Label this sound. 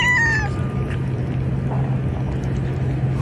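cat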